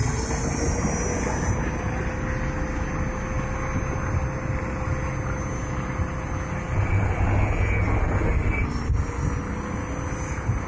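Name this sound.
angle grinder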